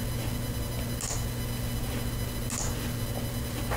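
Computer mouse buttons clicking: two sharp clicks about a second and a half apart, then a fainter one, over a low steady electrical hum.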